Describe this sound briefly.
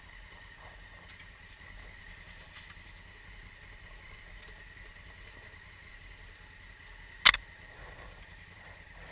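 2016 Honda Africa Twin's parallel-twin engine running at low trail speed with a steady hum.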